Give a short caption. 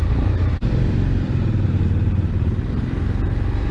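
AKT RX1 motorcycle engine running while riding slowly over a dirt trail.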